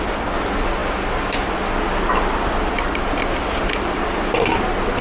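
Thick chicken gravy simmering in an open pan: a faint steady hiss with scattered small pops and clicks from bursting bubbles, the loudest cluster about four and a half seconds in.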